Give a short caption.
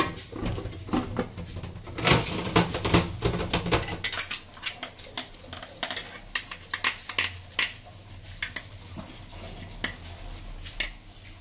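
A metal cooking pot and its lid being scrubbed and handled in a stainless steel sink: scrubber scraping over the metal.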